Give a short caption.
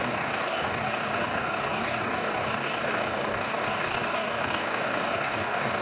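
Cummins diesel truck engine idling.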